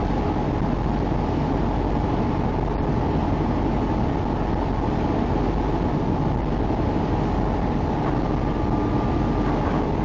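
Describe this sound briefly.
A boat's engine running steadily while under way, with a faint steady whine above it.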